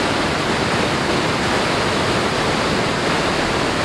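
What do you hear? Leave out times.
Steady rush of falling water from a waterfall: an even wash of water noise that holds the same level throughout.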